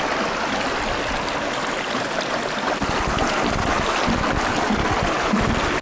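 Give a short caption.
Small creek running between shelves of ice, a steady rush of flowing water.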